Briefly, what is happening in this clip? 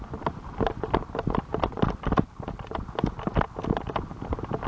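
Running footsteps on a dirt forest trail, a quick uneven run of thuds, mixed with the knocking and rubbing of a handheld camera jolted by the runner's stride.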